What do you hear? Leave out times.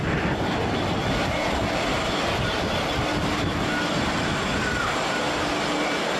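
Gusty wind buffeting the microphone over a steady distant drone of airport machinery with a faint high whine.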